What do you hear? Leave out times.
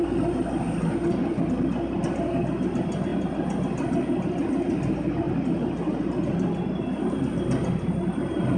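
ZEDA-PN5000 high-capacity document shredder and its discharge conveyor running steadily at full output, a dense mechanical rumble with a thin high whine over it as shredded paper pours off the belt.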